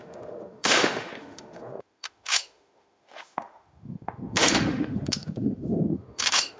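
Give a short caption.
Typhoon Defense F12 12-gauge gas-operated semi-automatic shotgun firing light birdshot loads in its break-in period.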